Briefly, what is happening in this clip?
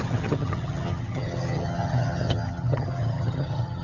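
Jeep Cherokee XJ engine pulling up a rocky dirt track close by, the note rising and falling with the throttle, with stones clicking under the tyres.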